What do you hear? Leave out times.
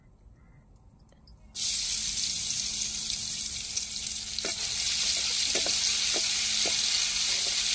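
Marinated soya chunks deep-frying in hot oil in an aluminium pan.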